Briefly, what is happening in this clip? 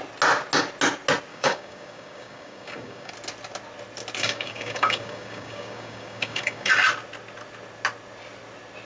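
Eggs knocked against the rim of a stainless steel bowl to crack them: a run of sharp taps, the first ones with a brief metallic ring.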